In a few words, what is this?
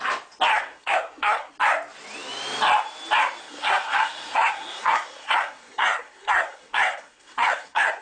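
dog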